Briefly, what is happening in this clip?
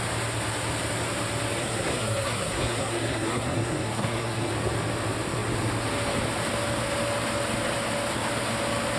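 Twin Honda 200 hp four-stroke outboard engines running steadily with the boat underway, mixed with wind and water rush.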